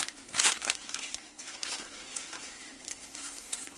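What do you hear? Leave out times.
Clear plastic bags crinkling and rustling as the sealed kit parts inside are handled and turned over, busiest through the first two-thirds, with a faint steady hum underneath.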